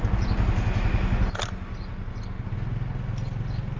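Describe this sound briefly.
Motorcycle engines idling close by, a low, evenly pulsing rumble.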